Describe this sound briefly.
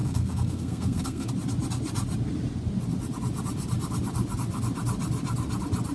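Pencil scratching faintly on drawing paper in quick, continuous back-and-forth shading strokes.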